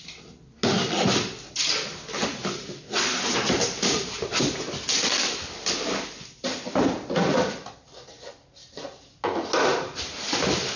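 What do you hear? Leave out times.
Unboxing handling noise: clear plastic wrapping and cardboard rustling and crinkling in irregular bursts as the electric chainsaw's parts are pulled from the box.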